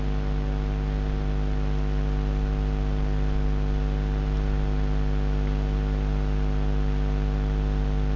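Steady low electrical hum with several higher tones layered above it, unchanging throughout, over a faint hiss. There is a faint click near the start and another near the end.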